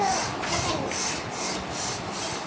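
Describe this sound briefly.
Crayons being rubbed back and forth on paper worksheets.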